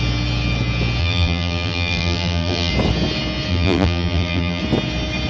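Volvo EW55B wheeled excavator's diesel engine running steadily as the machine drives over rough dirt, with a few knocks and rattles from about two and a half seconds in.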